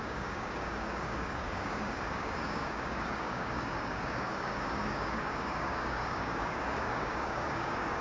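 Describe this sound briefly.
City street traffic: a steady rush of tyres and engines as cars pass continuously.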